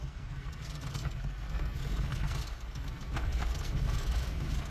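A car driving over a rough gravel and dirt road, heard from inside the cabin: a steady low rumble with many small clicks and crackles of stones under the tyres.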